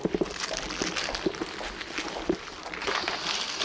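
Indistinct chatter of a roomful of people working in small groups, with scattered knocks and paper rustles from cards being handled; the chatter swells near the end.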